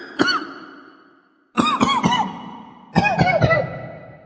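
A voice chanting short "boom" syllables in three groups of three, each syllable trailing off in a fading echo.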